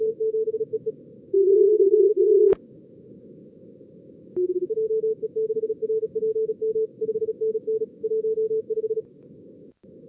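Fast Morse code (CW) tones from simulated contest stations in a logger's practice mode, keyed in two slightly different pitches, over a steady hiss of simulated receiver noise. A louder, lower-pitched burst of code comes about one and a half seconds in, then only hiss for about two seconds before keying resumes.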